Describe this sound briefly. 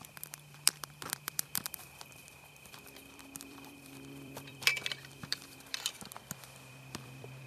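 Wood campfire of split kindling crackling and popping as it catches, with a steady high whine throughout.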